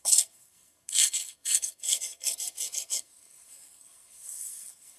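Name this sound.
knife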